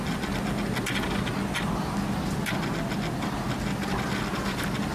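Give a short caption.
Scattered small sharp clicks and taps over a low steady hum.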